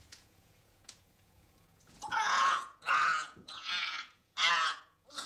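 A few faint clicks, then a man's hoarse, strangled cries as a hand grips his throat: five rough gasping bursts in quick succession, starting a bit over one and a half seconds in.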